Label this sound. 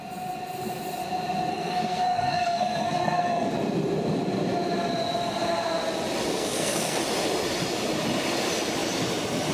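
train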